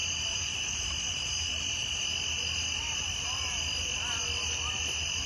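Night insects trilling steadily outdoors, a continuous high-pitched chorus that does not let up, over a low steady hum.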